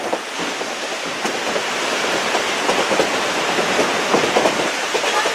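Narrow-gauge railroad cars rolling along the track, a steady running noise with wheels clicking over the rails, heard from an open-sided car.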